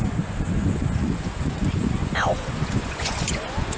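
Wind buffeting the camera microphone on an open beach, a steady low rumble. About two and a half seconds in, a woman gives one short cry of pain, 'Ow'.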